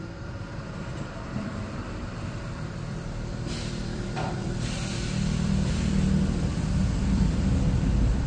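CNC lathe running, its spindle and chuck turning, with a steady machine hum that grows deeper and stronger in the second half. A brief hiss comes about three and a half seconds in, and a longer hiss follows about a second later.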